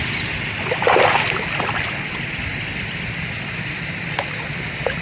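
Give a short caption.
Water splashing at the bank as a hooked rohu is pulled in on a hand line.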